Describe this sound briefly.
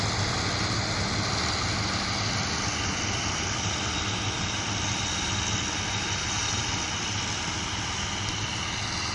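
Claas Senator combine harvester running while harvesting wheat, a steady engine-and-machinery hum that fades gradually as the combine moves away.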